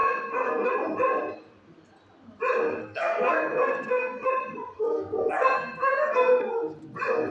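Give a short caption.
Dogs in shelter kennels barking in runs of short barks.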